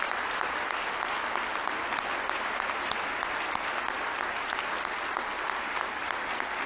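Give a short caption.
Audience applauding.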